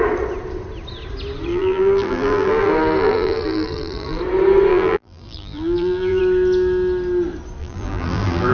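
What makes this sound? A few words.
calf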